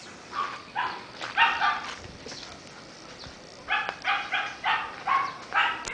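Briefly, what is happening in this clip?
Dog barking in short, pitched barks.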